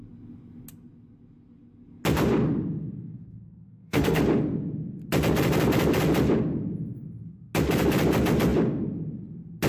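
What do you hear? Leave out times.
AR-15 pistol firing at an indoor range, with a loud echo after every string.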